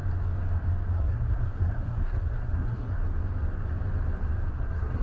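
Scania K320IB bus's five-cylinder diesel engine running under way, a steady low rumble with road noise.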